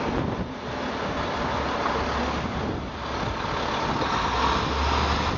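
Street traffic noise: a steady rumble of road traffic with a vehicle passing, growing louder near the end, and some wind on the microphone.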